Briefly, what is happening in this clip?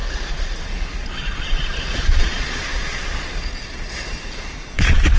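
Small surf waves washing onto a sandy beach, with wind rumbling on the microphone.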